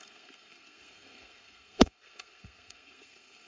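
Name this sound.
water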